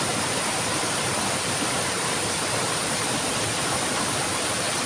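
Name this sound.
stream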